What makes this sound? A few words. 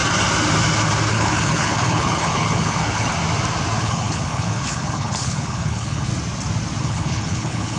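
traffic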